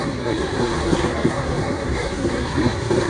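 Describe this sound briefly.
Freight train of covered hopper cars rolling past, its steel wheels running on the rails in a steady rumble and clatter, with a thin ringing tone from the wheels and rails that comes and goes.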